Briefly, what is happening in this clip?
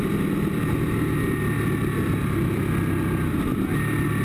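Sport motorcycle at speed on a racetrack, heard from a camera mounted on the bike: the engine runs loud and steady under rushing wind, its pitch shifting up and down with throttle and gear changes.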